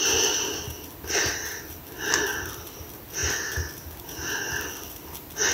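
Table knife spreading margarine onto brioche bun halves: soft scraping strokes, about one a second.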